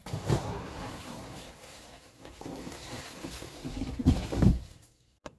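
A plastic packing strap snapping as it is cut with pliers, then cardboard packaging scraping and rustling as the box is worked off the unit, with a couple of knocks near the end.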